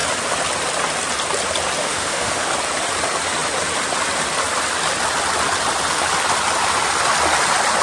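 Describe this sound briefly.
Mountain torrent cascading over rocks into a pool: a steady rush of falling and splashing water.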